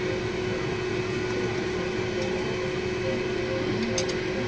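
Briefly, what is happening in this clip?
Steady machine hum with one constant tone, like a running fan or motor, and a few faint light clicks.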